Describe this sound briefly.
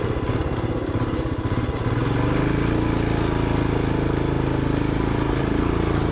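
Motorcycle engine running steadily under way as the bike is ridden up a rough mountain road.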